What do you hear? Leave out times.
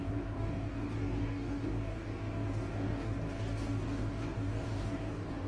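Scania K230UB bus heard from inside the passenger saloon while under way: its rear-mounted 9-litre five-cylinder diesel and ZF Ecomat automatic gearbox running with a steady drone.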